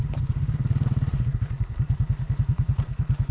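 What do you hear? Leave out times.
A small 150 cc single-cylinder motorcycle engine running at low revs in first gear with a steady, even pulse. It picks up and eases off a little as the throttle is opened and released.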